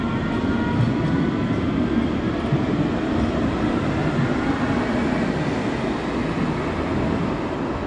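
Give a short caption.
High-floor Stadtbahn light-rail train in an underground station.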